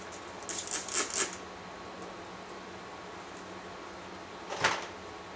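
Hand-held plastic spray bottle misting water onto a section of wet hair, a quick run of about five short hissing squirts about half a second in. One louder short burst of noise follows about four and a half seconds in.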